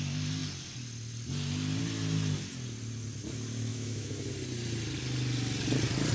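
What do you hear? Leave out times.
Yamaha Warrior 350 ATV's single-cylinder four-stroke engine being ridden around.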